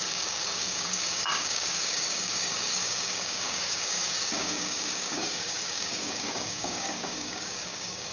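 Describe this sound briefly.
Brinjal pieces with onion and green chillies sizzling in hot oil in a non-stick pan, stirred with a few light spatula clicks.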